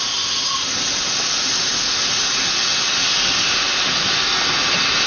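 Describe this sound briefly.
Steam locomotive heard from on board while working a train.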